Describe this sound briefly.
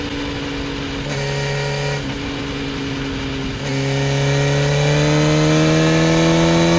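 Motorcycle engine heard from on the bike while riding, its pitch climbing steadily under throttle and dropping sharply several times as gears are changed or the throttle is rolled off.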